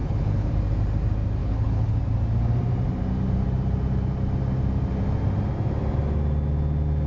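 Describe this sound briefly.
Piper PA-28's piston engine and propeller droning steadily, heard inside the cockpit in flight.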